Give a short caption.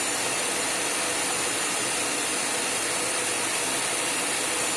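Steady jet engine and airflow noise inside a Su-27 fighter's cockpit, with a faint high whine over it.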